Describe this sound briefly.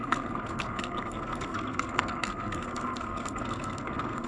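Bicycle riding along a road, heard from a camera mounted on the bike: a steady road and wind noise with frequent irregular clicks and rattles from the bike and the mount.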